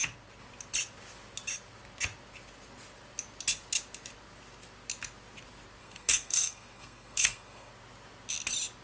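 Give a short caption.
Plastic wedges of a Rubik's Snake being twisted by hand. Short, sharp clicks and brief rasps come at irregular intervals as segments are rotated against each other.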